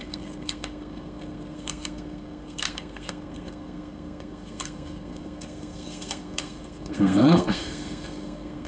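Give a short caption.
Masking tape being peeled and crinkled off a painted plastic model part by hand, with scattered small clicks of metal tweezers and short stretches of soft rustling.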